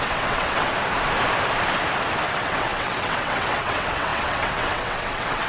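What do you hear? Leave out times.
Steady rain falling, an even hiss heard from inside a garage.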